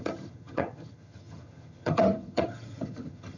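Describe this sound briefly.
Sheet-metal receptacle cover being fitted onto a PTAC subbase by gloved hands: about fifteen light, irregular clicks and knocks.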